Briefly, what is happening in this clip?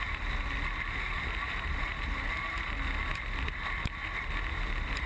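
Dwarf race car's motorcycle engine running hard under racing load, heard on board, its pitch rising and falling with throttle and gear changes.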